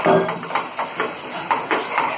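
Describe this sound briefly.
Wooden spatula stirring and scraping a thick sauce in a nonstick frying pan.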